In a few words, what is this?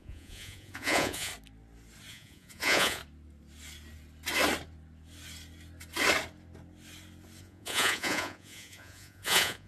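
scraping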